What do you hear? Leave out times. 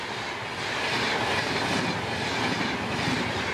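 Express passenger train passing close at speed, its coaches rushing by with a rapid clickety-clack of wheels over rail joints.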